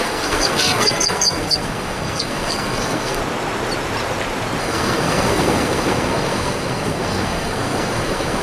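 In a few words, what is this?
sailboat water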